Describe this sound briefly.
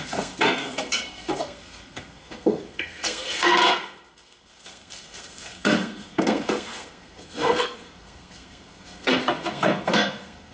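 Irregular knocks and clatter of a bread bin and its wooden lid being handled: lifted down from a shelf, opened and closed, and slid back onto the shelf.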